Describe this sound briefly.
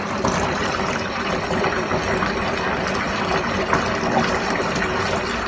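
Water running steadily into a bathtub, a continuous rushing splash as the bath fills.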